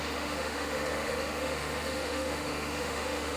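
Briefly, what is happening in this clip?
Tractor diesel engine running steadily at constant speed, its hum unchanging in pitch and loudness.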